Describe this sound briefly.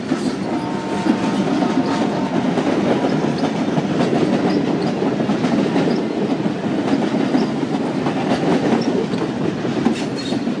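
A CN freight train led by five diesel locomotives (SD70M-2s and ES44DCs) approaching and passing.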